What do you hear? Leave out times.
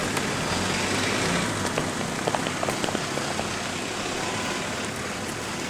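Steady hiss of rain and a road bike's tyres on a wet road, with scattered ticks of raindrops striking the camera.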